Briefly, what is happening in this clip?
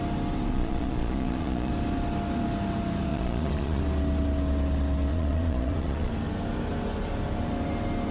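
Heavy diesel truck engine heard from inside its cab, pulling steadily along a rough gravel haul road.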